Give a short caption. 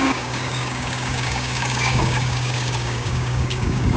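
A Mack MRU garbage truck's diesel engine revving up and down as the PowerTrak rear-loader packer cycles, holding a raised, steady pitch while the blade runs. Bangs and clatter of wheeled carts being tipped against the hopper and trash dropping in.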